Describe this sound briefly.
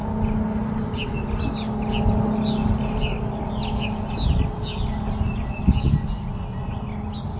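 Small birds chirping in quick, repeated short notes, over a steady low hum.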